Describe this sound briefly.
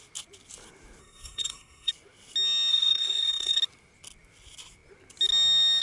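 Metal detector sounding target tones: a few short beeps.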